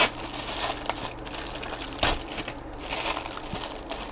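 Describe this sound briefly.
Clear plastic bag crinkling irregularly as a desk clamp is pulled out of it, with a few sharper, louder crackles.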